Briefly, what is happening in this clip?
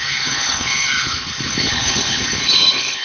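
An angle grinder with an abrasive disc grinding into a wooden axe handle blank, its motor note shifting as it bites.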